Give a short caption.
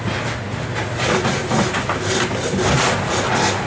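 Pencil scratching and shading on sketchbook paper in short, irregular strokes.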